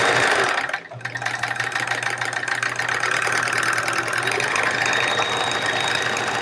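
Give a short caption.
Vintage 1970s Sears Kenmore sewing machine stitching, running smoothly on a new lug motor belt after oiling.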